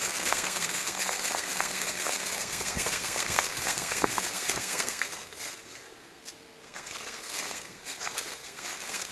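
Blue-and-gold macaw flapping its wings hard in place while perched, a faint rapid fluttering of wingbeats that eases off and quietens a little past halfway.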